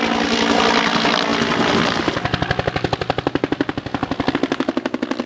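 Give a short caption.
Firefighting helicopter flying low overhead: a steady engine and rotor noise.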